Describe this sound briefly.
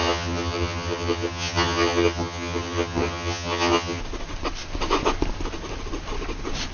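Ferris Wheel Press Carousel fountain pen's stiff nib writing quickly on notebook paper: faint, irregular strokes of the nib moving across the page, with a few small ticks as it lifts and lands.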